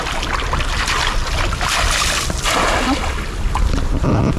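Sea water sloshing around men wading waist-deep, with a loud splashing hiss about two seconds in as a thrown cast net lands on the water, and a smaller splash soon after.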